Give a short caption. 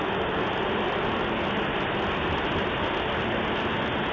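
Large fans of a TECO corn grain dryer running.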